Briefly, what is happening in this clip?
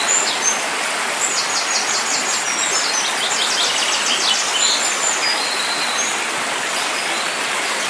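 Nature ambience: a steady watery hiss.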